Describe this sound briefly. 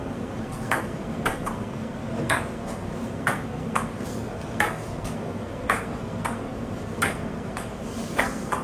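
A table tennis rally.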